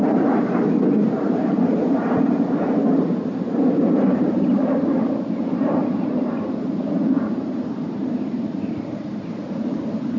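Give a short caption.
Wind buffeting the microphone outdoors: an uneven noise that swells and fades in gusts throughout.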